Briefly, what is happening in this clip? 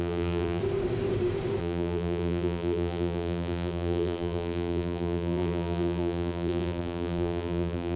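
A train of empty steel coal hoppers rolling past on a curve: a steady rumble of wheels on rail with a continuous hum, and brief high-pitched wheel squeals now and then from the wheels rubbing the rail on the curve.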